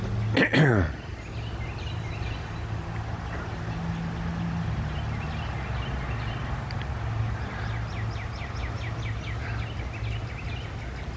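Outdoor ambience with a steady low hum. A short, loud vocal sound comes about half a second in, and a bird's rapid series of short high notes follows in the second half.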